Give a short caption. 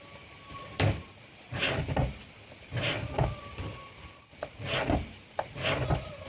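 A pointed scribing tool scoring a thin PVC sheet against a steel ruler on a cutting mat.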